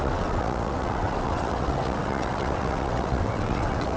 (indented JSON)
{
  "title": "Lithuania, Utena, mike pointed to the town...",
  "date": "2011-03-31 11:40:00",
  "description": "just stood on the highest place amongst the pine trees and pointed recorder to the town across the park",
  "latitude": "55.50",
  "longitude": "25.60",
  "altitude": "108",
  "timezone": "Europe/Vilnius"
}